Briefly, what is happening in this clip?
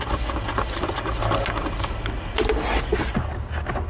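Scattered small clicks and scrapes of loosened Torx screws being turned out by hand from the plastic glovebox trim, with half a dozen sharper clicks spread through.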